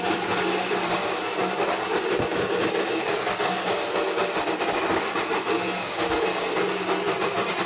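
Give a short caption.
A 16-year-old iRobot Roomba robot vacuum running steadily on carpet, its motor and roller brush making a steady whirring hiss with a low hum, broken by a few sharp knocks.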